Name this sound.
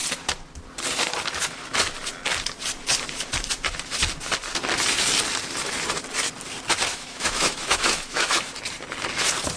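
paper towel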